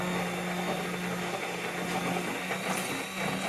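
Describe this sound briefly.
Handheld electric immersion blender running steadily in a bowl of lemon curd, blending in the butter to make the curd smooth.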